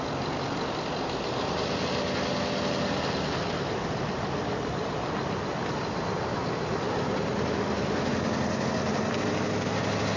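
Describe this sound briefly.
Audi SQ7's V8 engine running as the SUV crawls along a muddy field track, its note swelling a couple of times and getting louder as it comes closer.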